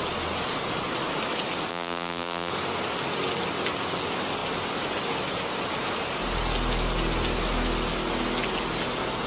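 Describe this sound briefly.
Steady rain hissing.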